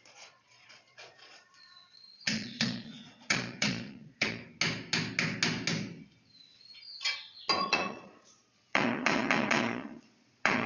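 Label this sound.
tile tapping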